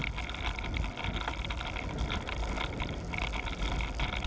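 Wind buffeting the microphone of a camera on a moving road bike, a steady loud rush with a deep rumble, along with tyre and road noise.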